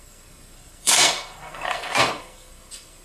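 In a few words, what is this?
air gun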